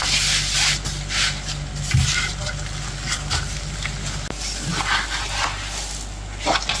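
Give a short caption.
Wooden rolling pin rolled back and forth over a sheet covering shortcrust pastry dough: a faint rubbing with soft swishes of the sheet. A few sharp knocks.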